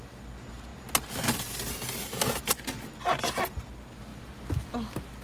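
Scissors cutting the strapping on a styrofoam shipping box, with box-handling noise: a few sharp clicks and snaps spread over several seconds.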